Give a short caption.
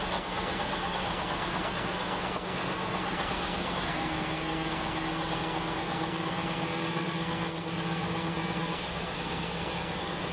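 Truck engine running steadily at idle while the hydraulic crane on its bed is worked. The engine note shifts a few times.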